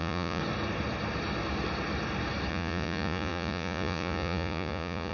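Steady rushing road noise from highway traffic, even throughout, with no distinct events.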